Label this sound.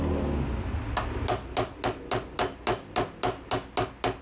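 hammer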